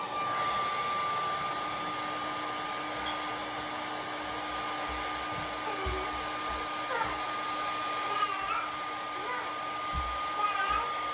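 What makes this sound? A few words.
hair dryer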